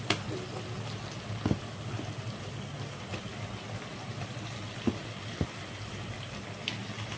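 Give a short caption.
Fish curry cooking in a pan: a steady low hiss of the pan cooking, with a few light clicks and taps scattered through.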